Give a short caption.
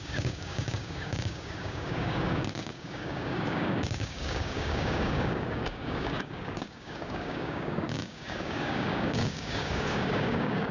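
Aerial firework shells bursting one after another in a continuous barrage.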